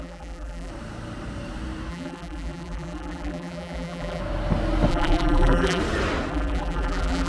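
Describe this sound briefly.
A car driving past on the street.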